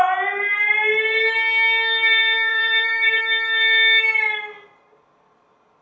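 A man's voice holding one long, high wordless note. It slides up in pitch over the first second, stays steady, and stops about five seconds in.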